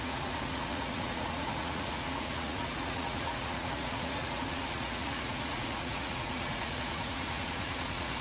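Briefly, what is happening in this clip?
Sawmill band saw ripping a teak log lengthwise as the log carriage feeds it through, a loud, steady, even noise.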